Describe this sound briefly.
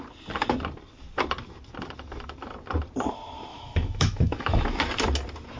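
Irregular clicking, tapping and knocking of a screwdriver and hands working at the plastic electrics box of a combi boiler.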